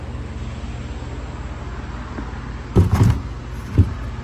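A brief clatter of knocks about three seconds in and a single knock a second later, over a steady low hum.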